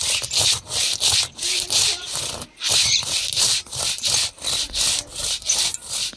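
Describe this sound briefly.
Stone roller being worked back and forth over a sil stone grinding slab, scraping as it crushes soaked moong dal and roasted fenugreek into paste.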